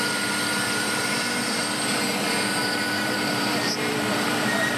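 ATS 2513 CNC router's spindle running steadily while a fine carving bit mills a relief ornament into burl wood: an even machine hum with a few fixed steady tones over the hiss of the cut.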